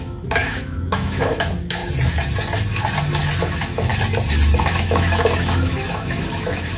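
Metal spoon stirring a thick milk and arrowroot mixture in a steel saucepan, with repeated scrapes against the pan, as the mixture is cooled off the heat.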